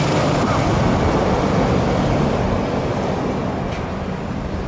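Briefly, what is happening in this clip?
A diesel train passing.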